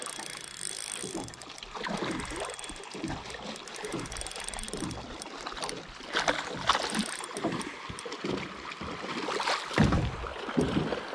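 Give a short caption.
Water lapping and sloshing against a small boat's hull, with irregular small splashes and knocks.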